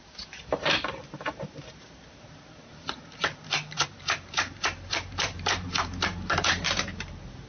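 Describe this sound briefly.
Tarot cards being shuffled by hand.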